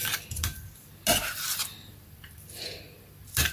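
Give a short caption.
Metal spoon scraping and clinking against a metal ring mould on a plate while filling is pressed in: irregular short scrapes and clicks, some with a faint metallic ring.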